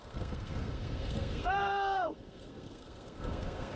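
Surf surging against rocks, with wind buffeting the microphone. A little under two seconds in comes a short whine of about half a second that rises, holds and falls away.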